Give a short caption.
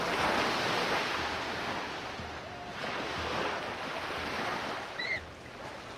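Ocean surf breaking on a sandy beach, rising and falling in slow swells.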